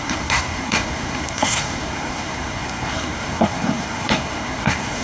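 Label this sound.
clicks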